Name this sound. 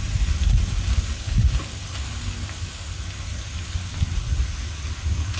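frying food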